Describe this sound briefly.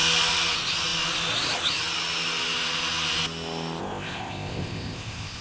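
Small quadcopter's electric motors and propellers buzzing in flight, a steady whine.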